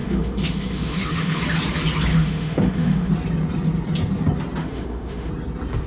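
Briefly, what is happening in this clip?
Kitchen work sounds.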